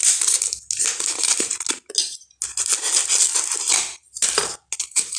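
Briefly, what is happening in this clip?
Tape-wrapped cardboard parcel being torn open and crumpled by hand: irregular bursts of ripping and crinkling of plastic packing tape and cardboard, with short pauses between them.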